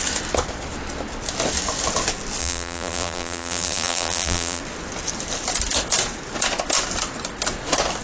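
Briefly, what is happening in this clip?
Trading card packaging being ripped open by hand: crinkling and tearing of the wrapper, with irregular sharp crackles.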